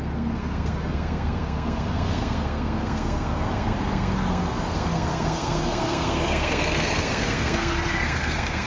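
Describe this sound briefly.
City transit buses running and pulling away.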